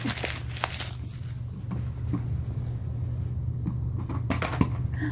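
Paper or packaging crinkling for about the first second and a half, then a few light clicks near the end as a plastic toy car is handled on a cardboard box, over a steady low hum.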